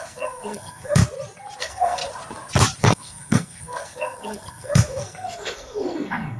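A volleyball being struck by hands and forearms during a rally, about six sharp smacks spaced irregularly, with faint voices of players in the background.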